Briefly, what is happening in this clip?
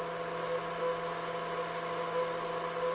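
Homemade Tesla turbine spinning steadily at about 10,000 rpm on 15 psi: a steady hum with a stack of even overtones over a broad hiss. The pitch holds level, matching its unchanging speed.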